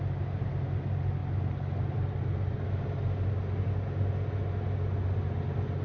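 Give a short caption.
Liebherr 964 crawler excavator's diesel engine running with a steady deep drone as the machine tracks off a lowboy trailer.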